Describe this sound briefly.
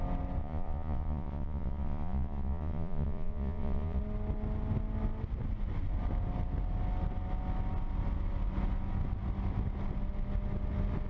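2013 Subaru BRZ's flat-four engine, with catted unequal-length headers and a resonated aftermarket exhaust, heard from inside the cabin under hard track driving.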